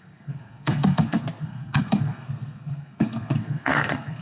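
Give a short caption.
Typing on a computer keyboard: quick runs of key clicks broken by short pauses.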